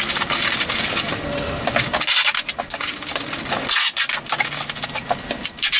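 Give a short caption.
Thin foam packing sheet rustling and crinkling as it is wrapped around a metal part by hand, a run of irregular short crackles and scrapes, with packing tape being pulled off a roll to hold it.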